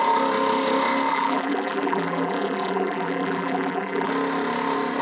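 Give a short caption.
Bench scroll saw running, its thin blade stroking up and down through melamine board during interior cuts: a steady motor hum with a fast rhythmic chatter.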